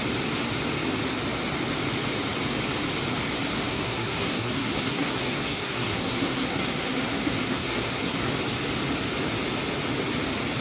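A creek rushing over a rocky cascade: a steady, unbroken rush of whitewater.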